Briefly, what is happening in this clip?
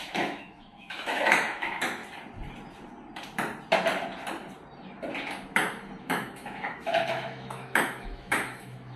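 Table-tennis balls clicking off paddles and bouncing on the table at an irregular pace.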